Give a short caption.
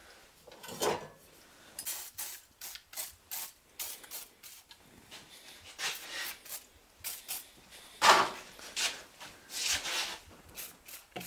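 Pressurised spray hissing over a stripped-down superbike.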